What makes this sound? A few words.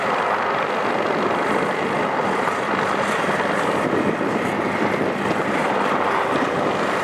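helicopter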